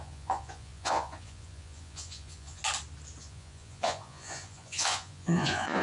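Plastic shrink wrap on a Blu-ray case being slit and picked open with a small blade: a handful of sharp crackles and clicks, roughly a second apart, over a faint low hum.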